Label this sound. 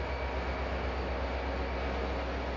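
locomotive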